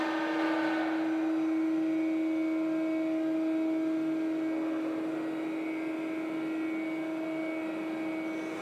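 A steady mechanical hum on one held tone, with a rush of noise from about half a second to a second in.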